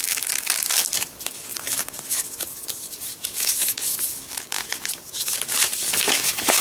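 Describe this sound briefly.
A folded paper instruction sheet being handled and unfolded.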